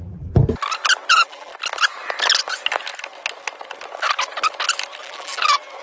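Irregular small clicks, rubbing and short squeaks of a wrench and plastic wiring-harness parts being worked in the tight gap under a motorcycle's rear fender.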